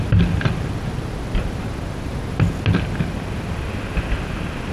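Distant aerial firework shells bursting: a series of short, sharp bangs, three in quick succession at the start, a faint one after about a second and a half, and two more close together a little before the three-second mark.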